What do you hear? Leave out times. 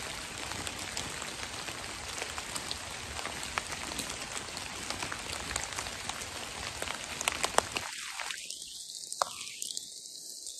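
Steady rain falling on a forest floor of fallen leaves, with many single drops ticking sharply through it.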